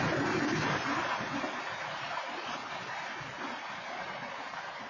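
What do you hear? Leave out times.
Freight train cars rolling past, the wheels clattering and clicking over the rails with a steady rumble and hiss.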